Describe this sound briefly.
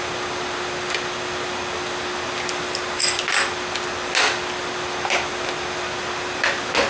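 A few irregular sharp clicks and ticks.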